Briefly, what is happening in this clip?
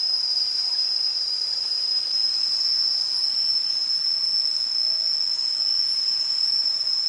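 Steady, high-pitched chorus of insects such as crickets or cicadas, one unbroken shrill tone.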